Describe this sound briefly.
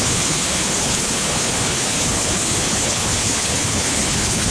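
Waterfall close by.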